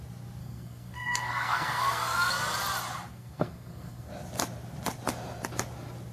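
Small four-wheel-drive robot's DC gear motors whirring for about two seconds, starting about a second in, with a whine that rises and falls as the speed changes, then stopping. A few sharp clicks follow.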